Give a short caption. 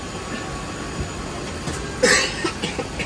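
Steady low drone of an Airbus A380 cabin in flight.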